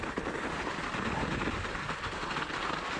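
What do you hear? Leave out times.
Mountain bike's knobby tyres crunching over packed snow and ice on a descent: a continuous crackling, rattling noise that stays steady throughout.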